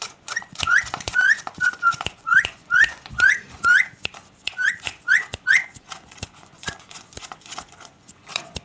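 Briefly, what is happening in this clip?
Ringneck parrot whistling.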